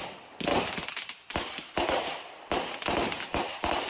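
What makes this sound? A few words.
fireworks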